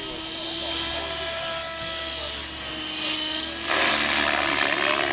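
Radio-controlled helicopter flying aerobatics, a steady high whine over lower rotor and motor tones that slide up and down in pitch as the load changes. From about three and a half seconds in, a broader rushing blade noise joins it.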